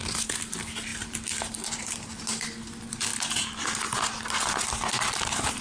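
Folded paper instruction leaflet being unfolded and handled, rustling and crackling in irregular bursts that grow busier over the second half.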